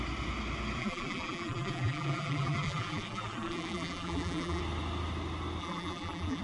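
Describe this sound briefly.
Emergency vehicles' engines running at low speed on a street, with steady traffic noise.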